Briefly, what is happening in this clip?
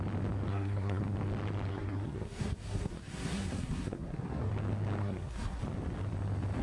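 RC multirotor drone's electric motors and propellers humming steadily, heard from its onboard camera, with wind buffeting the microphone.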